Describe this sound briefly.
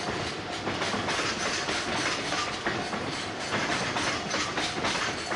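Departing freight train's wagons rolling past, with a continuous clickety-clack of steel wheels over rail joints and points.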